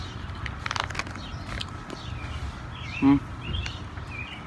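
Small birds chirping, with the crinkle of a plastic snack packet being torn open and the cookies shaken out into a hand. One short, loud pitched sound about three seconds in.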